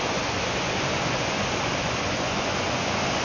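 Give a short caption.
Rushing mountain stream, swollen whitewater pouring over boulders in a steady rush, dipping abruptly in loudness for a moment a few times.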